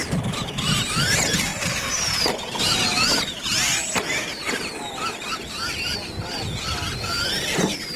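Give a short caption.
Electric RC monster truck motor and gearing whining, rising and falling in pitch as the throttle is worked, with a few sharp knocks from the trucks landing and bumping on the ramps.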